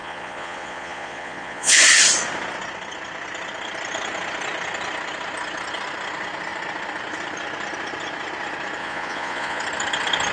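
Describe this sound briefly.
Freightliner M916A3 6x6 truck's diesel engine running quietly.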